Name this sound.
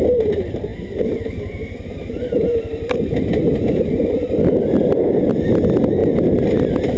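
ATV engine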